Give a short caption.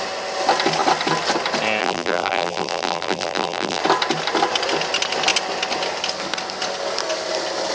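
2010 Mazda 3's 2.5-litre four-cylinder engine running with the automatic in reverse, the driven left front axle spinning loose where it has been ripped out of the hub, with a rapid steady mechanical clatter.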